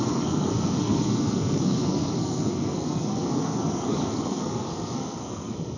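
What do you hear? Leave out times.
Sea surf: a wave breaking close to the shore and its foam rushing up the sand.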